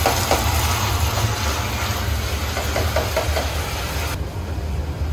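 Potatoes and peas hissing in a pot on a gas stove, with a plastic spatula clicking and scraping against the pot as they are stirred, over a steady low hum. The hiss thins out abruptly near the end.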